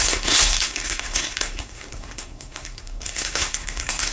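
Foil trading-card pack wrapper being torn open and crinkled by hand: a faint run of crackles, densest in the first second and again near the end.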